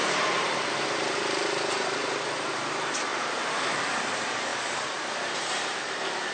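Road traffic running steadily as street background, with a short high squeak near the end.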